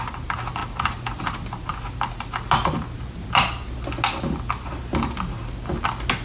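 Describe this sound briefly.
Irregular sharp clicks and taps of hard drill parts and hand tools being handled during a drill rebuild.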